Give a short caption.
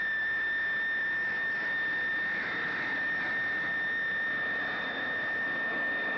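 de Havilland Vampire's jet engine whining.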